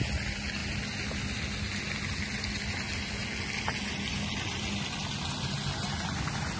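Steady rush of water splashing from a fountain, even and unbroken.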